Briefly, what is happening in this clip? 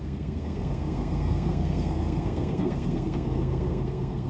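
Heavy diesel earthmoving machinery running steadily.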